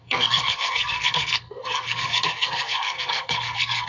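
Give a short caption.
Metal utensil scraping round a bowl, stirring a thick yogurt mixture.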